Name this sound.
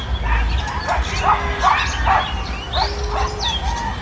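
dove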